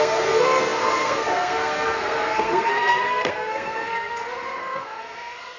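Racing car engines running at high revs, their pitch wavering and slowly rising. The sound fades steadily and cuts off shortly before the end.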